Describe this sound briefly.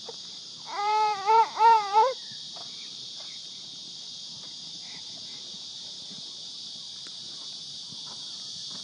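Steady high-pitched insect chorus, with a few short wavering calls that rise and fall in pitch.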